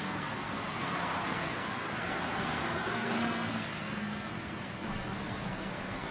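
Steady background noise of distant traffic, with a low hum that swells and fades around the middle and a small click near the end.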